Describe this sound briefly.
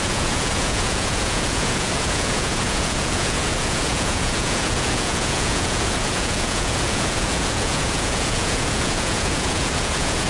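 Steady, unchanging hiss of pink noise spread evenly across the whole range, with no tones, beats or changes.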